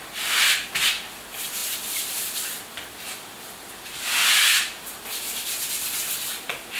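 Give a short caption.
Hands rubbing and rolling pieces of yeast dough on a floured work surface: soft continuous rubbing with a few louder swishing strokes.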